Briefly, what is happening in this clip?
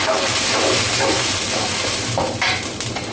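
Blended chilli-and-shallot spice paste sizzling in hot oil in a steel wok as it is stirred with a spatula.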